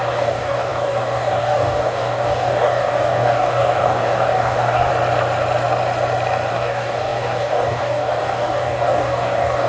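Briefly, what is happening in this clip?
Homemade mini wood lathe running free with no cut: a small electric motor salvaged from a water purifier drives the spindle through a belt and pulleys. It makes a steady low hum with a higher whir over it.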